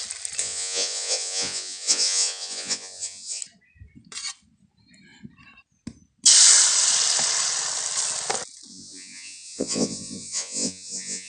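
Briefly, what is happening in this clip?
Beaten egg frying in oil in an iron wok: a steady high sizzle with metal spatula scrapes and clicks against the pan.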